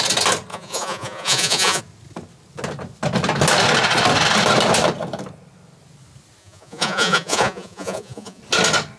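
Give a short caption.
Capsule-toy (gacha) vending machine being worked: the crank handle turned with clicking and rattling, and a capsule clattering down into the chute.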